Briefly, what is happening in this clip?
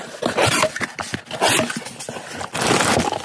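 A cardboard shipping box and its packing being torn open by hand: irregular tearing, crinkling and scraping with sharp clicks.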